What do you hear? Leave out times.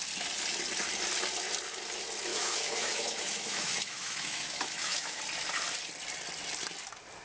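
Water poured from a bucket into a five-gallon plastic bucket of gravel material: a few light knocks.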